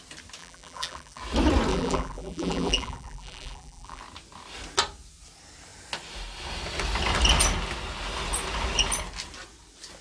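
Old wooden door being dragged open, scraping and rumbling in two long pushes, with a few sharp clicks in between.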